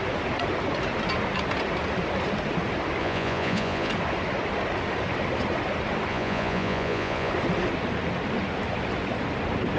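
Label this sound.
camp stove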